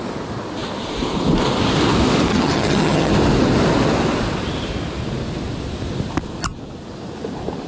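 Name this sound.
surf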